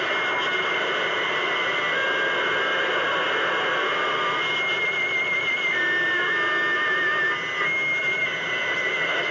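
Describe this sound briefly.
CB radio receiver on channel 28 putting out a steady hiss of band noise and static between transmissions, with faint wavering whistles that come and go, from other stations' carriers during a skip (DX) opening.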